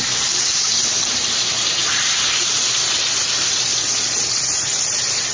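Chicken breast cutlets, coated in egg and self-rising flour, sizzling steadily in shallow oil in a skillet.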